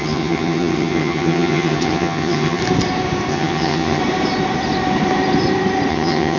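Steady mechanical rumble with several held humming tones over it, a few clicks about one and a half to two and a half seconds in, and faint short high chirps now and then.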